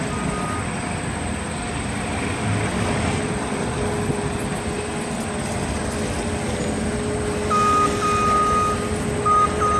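Steady low outdoor rumble, with a clear high steady tone that comes and goes in stretches over the last few seconds.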